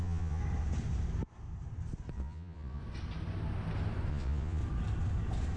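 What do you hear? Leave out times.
Loud, steady low rumble of ice-rink background noise.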